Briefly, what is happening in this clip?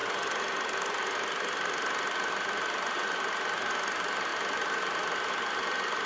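8 mm film projector running.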